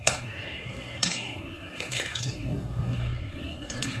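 A hen's egg being cracked open over a glass bowl: several short, sharp clicks of the shell, and the egg's contents slipping into the bowl.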